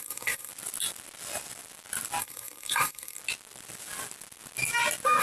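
Soft scattered clicks and crackles of fingers picking apart fried fish and rice and snapping off raw leaves on a banana leaf. About four and a half seconds in, a bird starts calling loudly.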